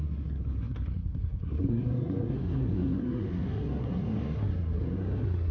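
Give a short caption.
Can-Am Outlander 850 XT ATV's V-twin engine running on the trail.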